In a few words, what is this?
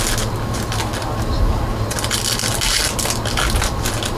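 card pack wrapper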